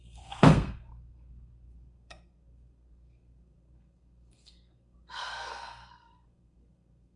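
A woman's breathing: a sharp exhale about half a second in, the loudest sound, and a long sigh about five and a half seconds in, with a couple of faint clicks between.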